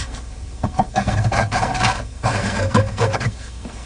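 A sponge scrubbing the plastic seal seat of a dishwasher pump housing clean, heard as faint, irregular rubbing and scratching strokes from about a second in until shortly before the end.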